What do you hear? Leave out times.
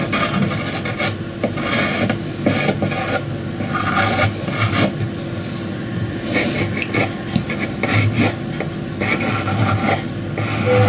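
Coloured pencil scratching over the painted surface of a box in short, irregular sketching strokes, drawing the outlines of a design.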